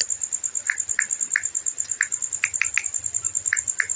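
Smartphone on-screen keyboard key-press clicks, about ten short taps at an uneven pace as a search word is typed.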